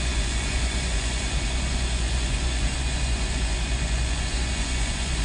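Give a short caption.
The J79 turbojet of a CF-104D Starfighter running steadily: several high, even whining tones over a deep rumble, with no change in power.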